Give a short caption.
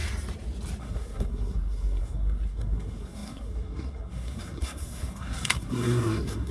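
Low steady rumble inside a car while a man bites into and chews a burger.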